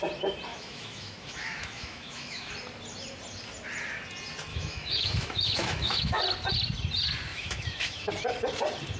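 Chicken clucking in short runs of quick notes, the loudest run of about five clucks near the end. Higher repeated chirping notes come in the middle.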